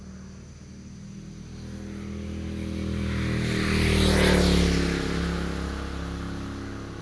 中豐公路, Shitan Township, Miaoli County - motorcycle and bird
Birds sound, Holiday early morning, Very heavy locomotives on this highway, Binaural recordings, Sony PCM D100+ Soundman OKM II
Shitan Township, Miaoli County, Taiwan